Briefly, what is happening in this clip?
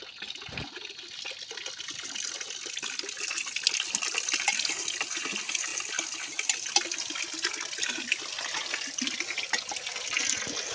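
Water running and splashing steadily.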